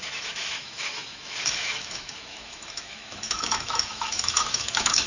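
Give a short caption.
K'Nex ball machine running.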